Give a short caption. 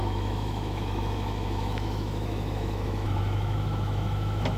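JCB backhoe loader's diesel engine running steadily with a low drone as the machine works through the shallow pond.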